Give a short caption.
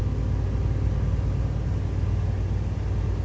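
Steady low rumble of a moving lorry's diesel engine and road noise, heard inside the cab, with a few faint scattered clicks.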